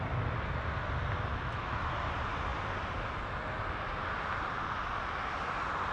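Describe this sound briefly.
Boeing 737-800's CFM56-7B turbofans at takeoff power during the takeoff roll: steady jet noise that slowly fades as the aircraft moves away down the runway.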